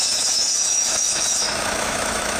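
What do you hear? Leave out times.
Volvo D13 diesel engine running, with noise from a drive belt tensioner whose pulley bearing is worn and has free play.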